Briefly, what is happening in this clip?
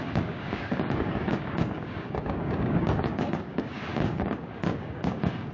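Aerial fireworks display.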